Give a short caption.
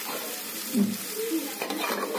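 Eggplant and tomato pieces sizzling steadily as they fry in a metal kadhai, with a few scattered knocks against the pan.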